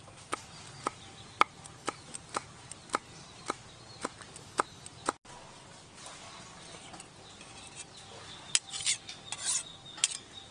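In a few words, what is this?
knife chopping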